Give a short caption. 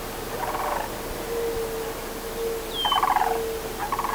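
Bird calls.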